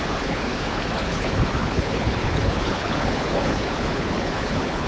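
Steady rushing noise of a stationary EMU800 electric multiple unit, the sound of its ventilation and air-conditioning equipment running while it stands. A few low thumps come between about one and a half and three seconds in.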